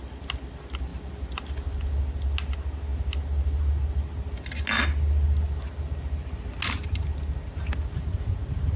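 Small screwdriver backing a tiny screw out of a Holy Stone HS170 mini drone's plastic frame: faint scattered ticks and scrapes, with two sharper clicks about four and a half and six and a half seconds in.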